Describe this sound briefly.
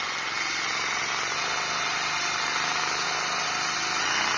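Milwaukee M12 FUEL brushless 3/8 in. cordless ratchet (2557) running free with no load.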